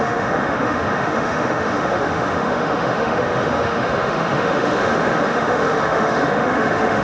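Gas torch flame running steadily as it preheats a thick aluminium workpiece before TIG welding, driving off the condensation that forms on the metal.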